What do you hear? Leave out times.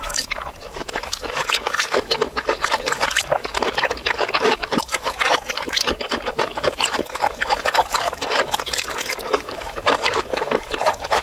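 Close-miked chewing and crunching of breaded fried mozzarella cheese balls, played in reverse: a dense run of crisp crackles and wet mouth clicks.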